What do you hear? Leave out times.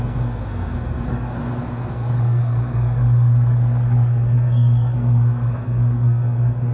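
Steady low electrical hum from a failed substation transformer arcing.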